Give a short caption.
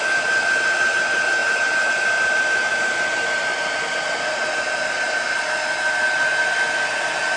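Handheld craft heat gun blowing steadily, drying wet ink on a T-shirt.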